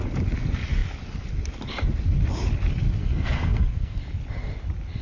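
Mountain bike rolling over a wet, rough trail, with wind rumbling on the microphone and a couple of short sharper noises about two and three and a half seconds in.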